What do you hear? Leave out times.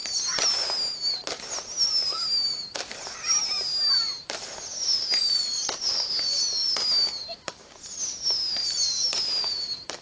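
Fireworks display.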